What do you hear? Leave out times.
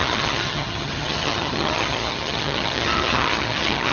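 A CSX freight train of open-top coal hopper cars rolling past close by: a steady, loud noise of steel wheels on rail, with scattered clicks.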